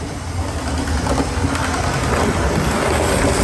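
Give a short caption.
OO gauge model HST running past on the track.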